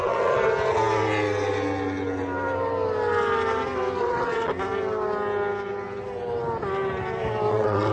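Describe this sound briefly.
Several 1000 cc superstock racing motorcycles at full throttle passing one after another, their overlapping engine notes sliding up and down in pitch as they accelerate and change gear.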